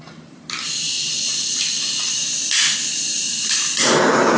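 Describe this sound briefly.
Kitchen blowtorch caramelizing the sugar topping of a crème brûlée: gas hisses, two igniter clicks sound.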